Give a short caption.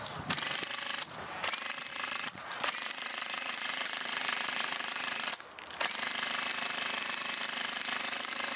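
Classic Army M132 Microgun, an HPA-powered airsoft minigun, firing in long bursts of rapid, rattling fire broken by several short pauses.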